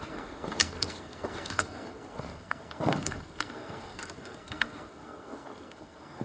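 Irregular small clicks, knocks and crunches of a person moving on foot, with a slightly heavier crunch about three seconds in.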